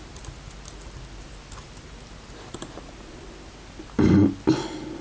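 A few faint computer-mouse clicks, then about four seconds in a loud, short non-speech vocal noise from a person, in two parts half a second apart.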